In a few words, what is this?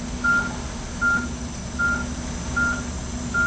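electronic beeper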